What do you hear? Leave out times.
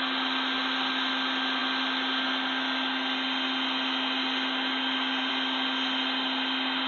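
Vacuum running with its hose held at the entrance hole of a bald-faced hornet nest, sucking up the hornets as they come out: a steady rushing with a steady low hum.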